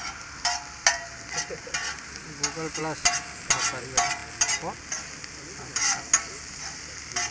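A spatula scraping and clanking in quick, irregular strokes across a large griddle pan as a chopped vegetable mixture fries on it, over a steady sizzle. The strokes stop about a second and a half before the end.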